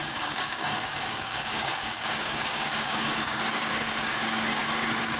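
Small electric mixer grinding a dry mix of dried fish, dried crayfish, kablé stems, soumbala powder and salt into powder: a loud, steady whir with a constant motor hum under it. It starts abruptly just after the start and cuts off suddenly near the end.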